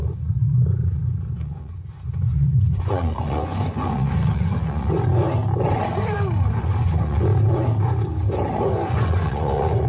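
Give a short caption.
Lionesses growling and snarling in a fight, mauling another lioness.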